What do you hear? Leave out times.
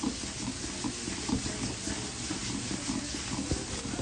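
Noodles stir-frying in a wok: a steady sizzle, with a metal ladle scraping and clanking against the wok as it tosses them.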